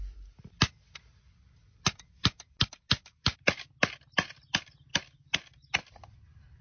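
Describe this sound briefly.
Hammer driving nails through steel butt hinges into wooden planks.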